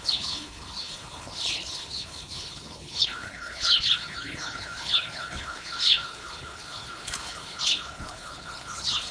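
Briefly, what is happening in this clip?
Small birds chirping.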